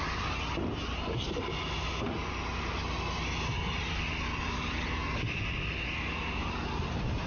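Heavy truck's diesel engine running steadily, with a few short knocks between about a half and two seconds in.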